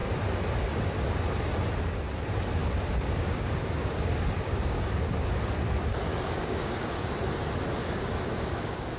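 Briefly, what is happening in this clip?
Fast-flowing river rushing steadily over rocks and rapids, with a low rumble of wind on the microphone.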